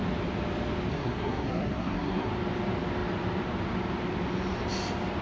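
Metro train standing at an underground platform: a steady hum and rumble of its running equipment with a few faint steady tones, and a short hiss about four and a half seconds in.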